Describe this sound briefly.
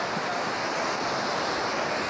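Surf breaking and washing up the beach: a steady, faint hiss of waves.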